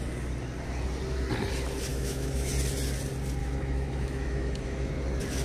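Steady low engine drone with a constant hum, joined by a few brief rustles.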